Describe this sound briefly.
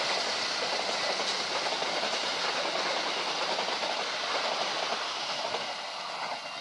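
Passenger train passing close by.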